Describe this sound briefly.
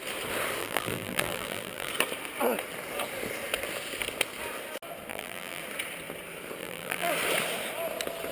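Ice hockey skates scraping and carving on rink ice during play, with a few sharp clacks of sticks and puck.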